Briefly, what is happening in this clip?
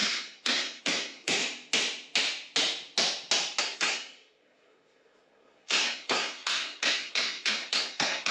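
Hammer tapping a mounting bolt home while the engine is fitted back into a KTM 200 dirt bike frame.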